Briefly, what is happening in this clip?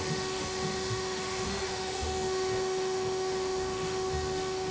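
Canister wet-and-dry vacuum cleaner running steadily with a strong whine, its hose nozzle sucking up drilling dust from aerated-concrete blocks along the base of a wall; the whine wavers briefly a few times as the nozzle moves.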